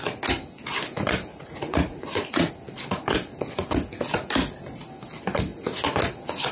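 Tarot cards being handled and shuffled on a table: a quiet run of irregular soft clicks and taps.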